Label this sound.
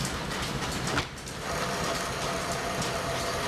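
lathe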